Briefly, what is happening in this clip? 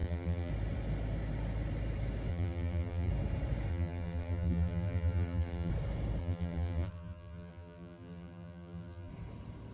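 Diesel engine of a Case/David Brown industrial loader tractor running steadily as the tractor is backed slowly off a flatbed trailer.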